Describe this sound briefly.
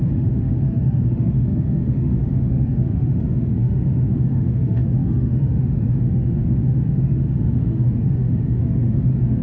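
Steady, even drone of an airliner cabin in flight: jet engine and airflow noise heard from a passenger seat, low and unchanging.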